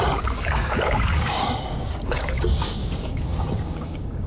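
Small waves lapping and washing over rocks at the water's edge, with wind rumbling on the microphone and a few light ticks.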